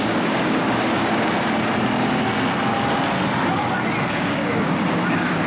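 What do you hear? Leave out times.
A pack of hobby stock race cars running at racing speed, many engine notes overlapping. The pitch glides up and down as cars pass and lift for the turns, loud and unbroken throughout.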